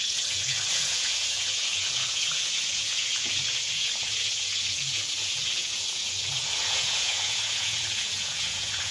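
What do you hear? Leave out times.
Steady, loud sizzling of hot oil in a kadai as brinjal slices coated in turmeric, salt and chilli powder fry in it, more slices being laid into the pan.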